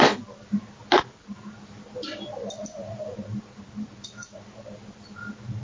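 Two sharp clicks of a computer mouse button, about a second apart, over a faint steady low hum; otherwise near silence.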